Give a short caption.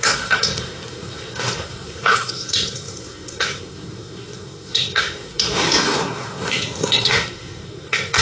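Metal spoon and fork clinking, knocking and scraping against a frying pan as fried akara (bean fritters) are lifted out of the oil.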